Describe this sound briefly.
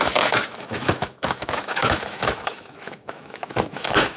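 Cardboard advent-calendar door and the foil wrapper of a Panini Premier League trading-card pack crinkling and tearing as they are handled, a run of short irregular crackles.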